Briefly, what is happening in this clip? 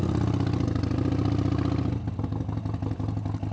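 Harley-Davidson Sportster 72's V-twin engine idling with a rapid, steady beat, heard close from on the bike.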